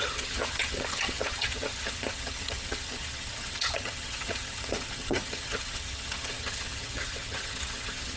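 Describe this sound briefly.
Close-miked chewing of chicken gizzards, with many scattered crisp clicks and crunches, over a faint steady hiss.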